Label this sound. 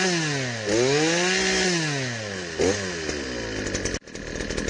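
brush cutter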